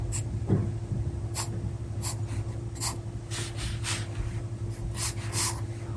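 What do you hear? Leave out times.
Pencil strokes scratching on drawing paper: short, faint, irregular sketching strokes, over a low steady hum.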